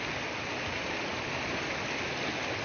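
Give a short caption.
Mountain creek running over stones: a steady, even rushing of water.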